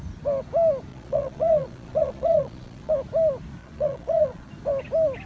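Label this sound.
dove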